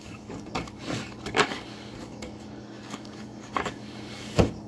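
Foil trading-card packs being handled on a tabletop: a few sharp taps and light rustling, over a steady low hum.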